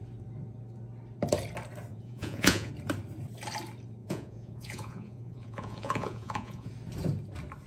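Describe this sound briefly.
Porcelain cups and saucers clinking as they are handled and set down, with liquid poured from a carafe, over a low steady hum.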